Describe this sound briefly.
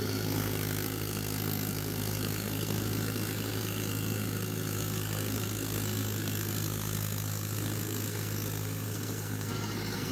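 Mahindra Yuvo 575 tractor's three-cylinder, 46 hp diesel engine running steadily under load with a strong low hum while it drives a rotary tiller through wet paddy mud.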